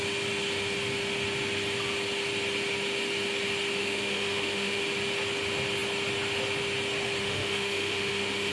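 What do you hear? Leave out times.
Miele Professional Edition 90 front-loading washing machine running early in its wash cycle: a steady hum with an even hiss over it.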